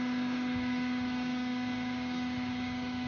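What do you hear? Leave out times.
100-ton hydraulic press's pump motor running with a steady hum while the blade moves.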